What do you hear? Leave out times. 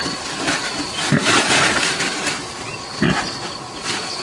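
Dry banana leaves rustling and crackling in irregular bursts as they are piled up and a heavily pregnant sow noses and pushes through the heap.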